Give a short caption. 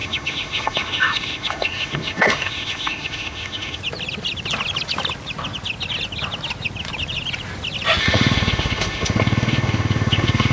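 Chickens clucking and chicks peeping steadily over the small clicks and crunches of dogs eating from bowls.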